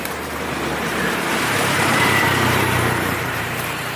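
A road vehicle passing by: a broad rush with a low engine hum that swells to its loudest about two and a half seconds in, then fades.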